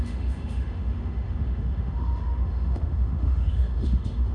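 Wind buffeting the microphone of a handheld camera, a steady low rumble that gusts unevenly, with a faint short rising chirp a little past the middle.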